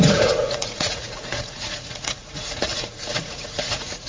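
A stack of Upper Deck Synergy hockey cards being handled and thumbed through, with faint card-on-card slides and clicks. One sharper tap comes a moment in.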